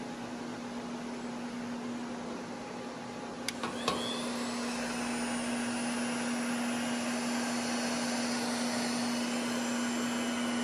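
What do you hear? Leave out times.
Chicago Electric heat gun running from a cold start: its blower motor gives a steady, loud hum over rushing air.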